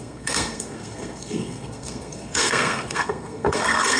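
Metal spoon clinking against a metal cooking pot while vegetables in a little wine are stirred: three sharp clinks, one about half a second in, one past the middle and one near the end, with soft stirring between.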